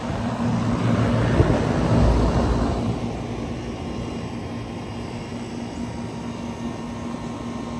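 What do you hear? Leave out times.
2001 Comfortmaker 10 central air conditioner's outdoor condensing unit running: a steady low compressor hum under the rush of the condenser fan.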